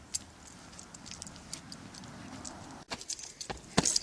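Metal keys and a wallet chain jingling and clinking with each step of a person walking. There are a few louder, sharper clinks in the last second or so.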